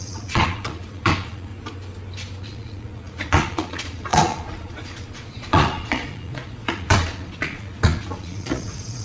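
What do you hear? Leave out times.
A basketball bouncing on concrete as players dribble and shoot: about a dozen sharp thuds at uneven intervals.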